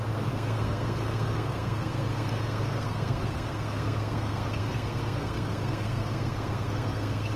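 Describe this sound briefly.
Steady in-car road noise from a car driving on an expressway: a drone of tyres and engine with a strong low hum. A few faint, short, high blips come at irregular intervals.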